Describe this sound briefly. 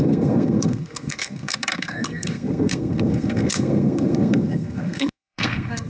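Gunshots from several shooters firing rifles at once: many sharp cracks at irregular intervals, some coming in quick runs of two or three.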